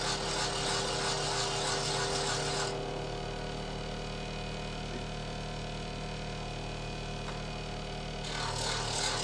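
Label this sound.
bench grinder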